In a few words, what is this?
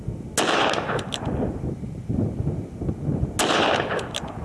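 revolver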